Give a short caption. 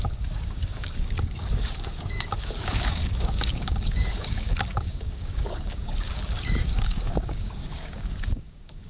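Wind buffeting the microphone over open water, with choppy waves slapping and splashing against a kayak's hull.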